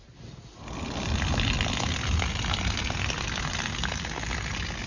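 Garden-hose water rushing steadily through a metal water-filter housing and out of its outlet: the first flush of a new activated-carbon cartridge to rinse out production dust. It comes in about a second in.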